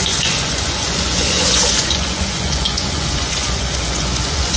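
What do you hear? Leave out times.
Spinach and gram-flour koftas deep-frying in hot oil in a kadhai: a steady sizzle with scattered sharp crackles, as a wooden spatula spoons oil over them.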